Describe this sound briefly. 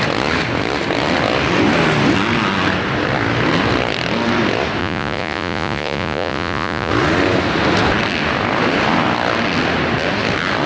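Motocross bike engines revving and running on a dirt arenacross track, their pitch rising and falling as riders open and shut the throttle.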